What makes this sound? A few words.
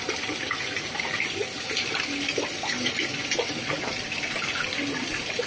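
water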